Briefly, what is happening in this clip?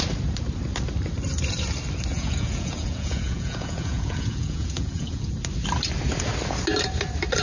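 Water poured from a stainless steel bottle into a small metal pot of tea leaves.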